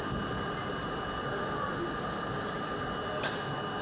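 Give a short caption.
New York City subway train running along an elevated steel line, heard from inside the car: a steady rumble of wheels and running gear with a faint constant whine.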